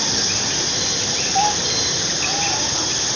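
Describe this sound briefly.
Outdoor ambience of a steady high insect drone.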